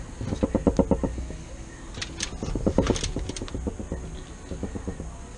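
Kitchen knife sawing through a lemon on a cutting board in quick rasping strokes, about ten a second, in three short runs, with a few faint crackles between them.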